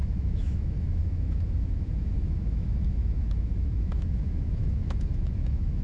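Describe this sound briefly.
Jet airliner taxiing, heard from inside the cabin: a steady low rumble with faint scattered ticks.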